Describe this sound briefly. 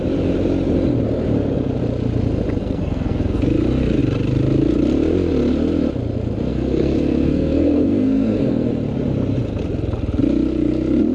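Off-road motocross bike engine heard from on board, its pitch repeatedly rising and falling as the throttle is opened and closed through the corners and ruts of a dirt track.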